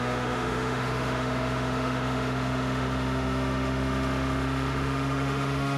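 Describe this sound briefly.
Honda Cub 90's small four-stroke single-cylinder engine running hard on the track, heard from the bike itself, with wind rushing over the microphone. The engine note climbs slowly as the bike gathers speed.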